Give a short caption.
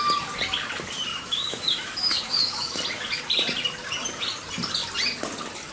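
Small birds chirping in quick short calls, with scattered drips and clicks of water.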